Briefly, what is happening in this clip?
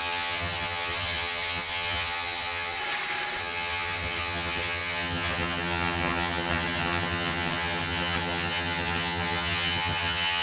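Woodmaster WM-412 mini four-sided planer-moulder.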